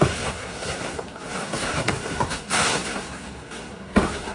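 Tissue paper rustling as it is handled and pulled out of a gift bag, with two sharp clicks or knocks, one just after the start and one near the end.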